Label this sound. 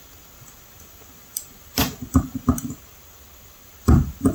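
lock pick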